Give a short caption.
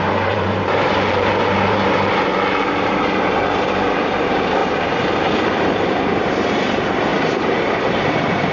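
AgustaWestland AW139 twin-engine helicopter flying low overhead: a rapid rotor beat with turbine whine.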